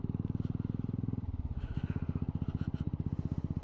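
Motorcycle engine running with a steady, rapid exhaust beat while being ridden; the note shifts briefly about one and a half seconds in.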